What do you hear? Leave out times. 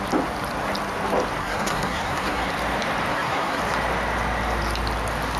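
Labrador puppy gnawing a raw chicken leg.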